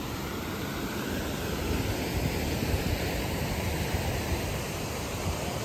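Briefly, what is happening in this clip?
A 65-foot waterfall rushing steadily: a loud, unbroken noise of falling water.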